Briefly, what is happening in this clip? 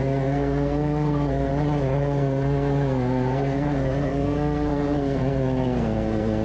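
High-pressure drain jetter's engine running steadily while jetting a blocked stormwater pipe.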